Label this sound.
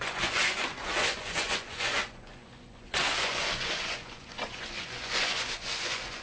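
glass muller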